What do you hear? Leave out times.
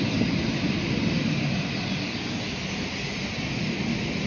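Dense, steady chirping of a large flock of birds wheeling overhead, many calls blending into one continuous chatter, over a low steady rumble.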